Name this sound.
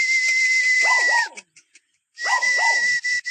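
dog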